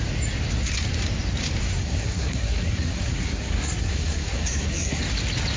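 Small songbirds giving a few faint, short, high-pitched chip calls over a steady low background rumble.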